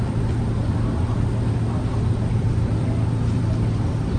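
Steady low mechanical hum over a faint even hiss.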